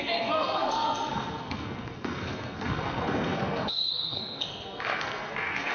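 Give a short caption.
Basketball dribbling and crowd voices in a gym during a game.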